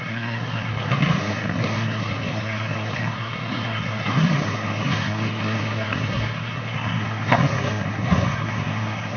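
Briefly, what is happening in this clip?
A heavy engine idling steadily throughout.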